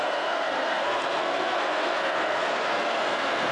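Large stadium crowd making a steady wash of crowd noise, with no single voice standing out.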